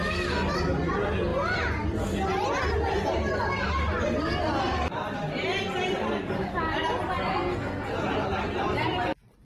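Crowd of party guests talking over one another, with children's high voices calling and shouting through the chatter, in a large hall.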